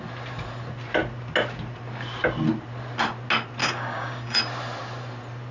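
Sharp metallic clicks and clinks of small steel parts and a hex key knocking together as the strainer's shaft and spring are handled: about eight of them, uneven, between about a half and four and a half seconds in. A steady low hum lies under them.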